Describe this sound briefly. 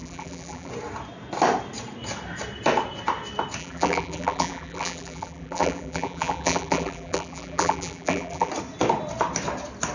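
A spoon knocking and scraping inside a stainless steel tumbler as wood apple pulp is mixed and mashed.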